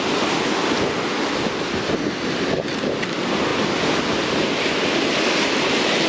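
Surf breaking and washing up the beach, with strong wind buffeting the microphone in a steady, loud rush.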